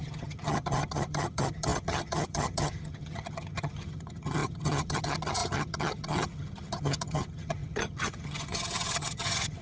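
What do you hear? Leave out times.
Steel hand file rasping across the teeth of a rusty crosscut logging saw as the teeth are filed, in runs of quick strokes broken by short pauses.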